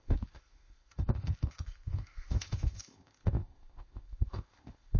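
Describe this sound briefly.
Climbing gear clinking and jangling on a climber's harness, mixed with knocks, scrapes and bumps against the rock close to the microphone. The noise comes in irregular flurries.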